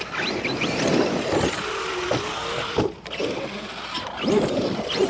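ARRMA 8S brushless electric RC truck driven hard on loose dirt: the motor whine rises and falls as the throttle is worked, over the hiss of tyres throwing dirt, with a brief drop about two and a half seconds in. Near the end the truck tumbles over.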